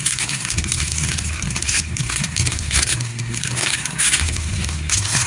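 Plastic cookie packet crinkling and crackling as it is squeezed and handled in the hand.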